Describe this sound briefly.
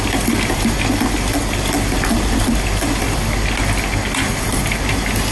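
A metal spoon stirring olive oil into thick gazpacho in a stainless steel bowl, ticking and scraping against the bowl's side at irregular intervals, over a steady low hum.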